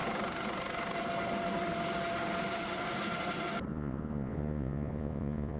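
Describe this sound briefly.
An Aérospatiale Dauphin II helicopter hovering close by, its rotors and twin turbines running with a steady high whine.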